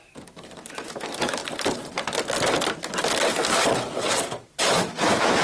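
Stiff clear plastic packaging crackling as an RC truck is pulled free of its moulded tray: a long run of dense crackles, a brief pause near the end, then a second burst.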